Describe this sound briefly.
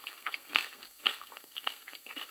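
Crunching and chewing of tortilla chips from a plate of nachos, a dense run of crisp cracks.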